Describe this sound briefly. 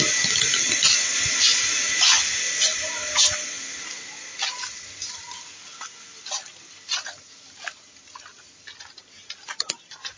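Water pouring and splashing over a person bathing under a pipe.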